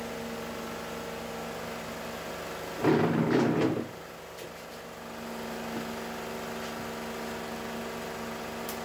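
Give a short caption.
Steady electric hum of a Melag Vacuclav autoclave running a test cycle.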